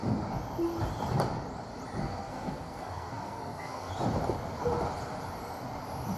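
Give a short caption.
Several two-wheel-drive RC buggies racing on a carpet track: a continuous, busy mix of motor and tyre noise with clattering knocks from landings and hits, and short beeps now and then.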